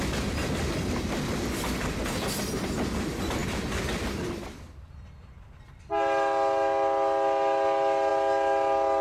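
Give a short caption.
Freight cars rolling past, steel wheels rumbling and clicking over the rail joints.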